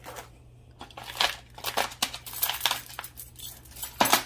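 Hands handling jewelry and packaging on a tabletop: crinkling and rustling with a string of light clicks and taps, the loudest just before the end.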